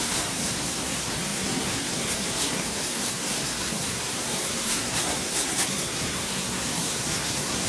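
Wooden pencil sketching on paper: faint scratching of short, light strokes over a steady low hiss.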